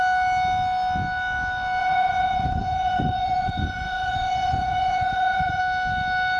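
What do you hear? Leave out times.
Outdoor tornado warning siren sounding a test, a loud steady wail held at one pitch with a stack of overtones.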